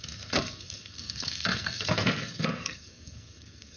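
Quartered radishes and mushrooms sizzling in oil in a stainless steel frying pan, with several knocks and scrapes of cookware during the first three seconds. After that it settles to a softer, steady sizzle.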